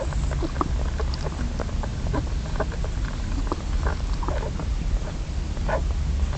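Newborn puppies nursing: faint wet suckling and smacking with small scattered squeaks, over a low steady hum.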